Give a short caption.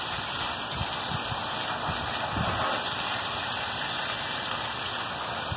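Garden hose spraying water onto potted plants: a steady hiss of spray.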